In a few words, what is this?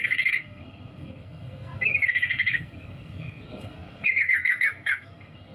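bulbul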